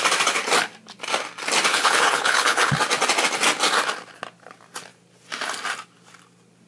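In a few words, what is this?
candy box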